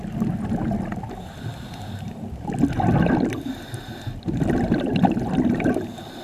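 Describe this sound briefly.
Scuba diver breathing underwater through a regulator.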